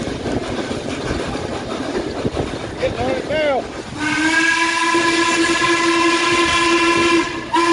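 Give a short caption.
Baldwin 2-6-6-2 articulated steam locomotive 1309's steam whistle, heard close from the car right behind the engine. It blows three long chime blasts, each dipping slightly in pitch as it cuts off, as the train approaches a road crossing. Between the blasts is the steady noise of the train rolling.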